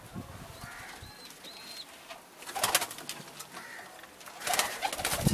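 Domestic pigeons in a loft: two loud bursts of rapid wing flapping, about two and a half seconds in and again near the end, with pigeon cooing around them.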